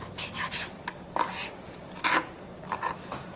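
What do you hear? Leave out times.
Chef's knife cutting raw beef shoulder on a plastic cutting board: soft, irregular cuts and light taps as the blade reaches the board, with squishy handling of the meat.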